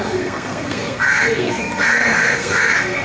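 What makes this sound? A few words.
bird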